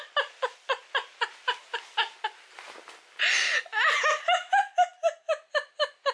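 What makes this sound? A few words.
laughter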